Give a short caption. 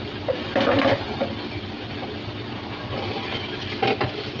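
Wire whisk tapping and scraping against a plastic mixing bowl as batter is pushed out into a glass jug: a run of irregular light clicks.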